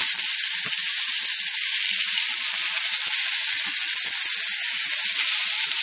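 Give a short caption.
Thin seasoned ribeye steaks sizzling steadily on a hot, oiled grill pan as they sear.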